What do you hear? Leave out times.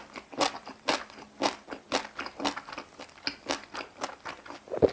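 Close-miked chewing of bossam, Korean boiled pork slices: a steady run of wet crunching and smacking clicks at an irregular pace.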